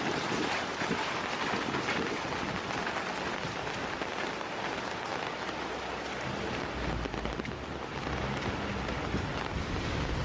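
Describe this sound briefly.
Steady heavy rain falling on paving and on an umbrella overhead.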